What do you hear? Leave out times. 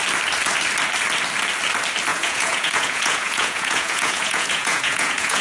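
Audience applause: many hands clapping in a steady, sustained ovation.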